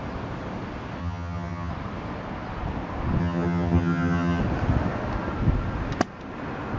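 Wind buffeting the microphone in gusts, stronger in the second half. A faint thin whine sounds for a couple of seconds about halfway through, and a single sharp click comes near the end.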